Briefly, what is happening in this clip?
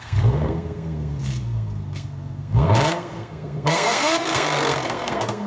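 Infiniti G35's 3.5-litre V6 revved in repeated sharp throttle blips, each rising quickly and falling back, through an exhaust with the muffler and resonator removed. The straight-through exhaust is super loud.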